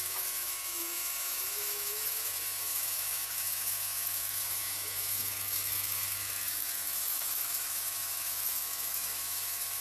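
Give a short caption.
Wahl electric hair clipper buzzing steadily while trimming a moustache and the hair under the chin.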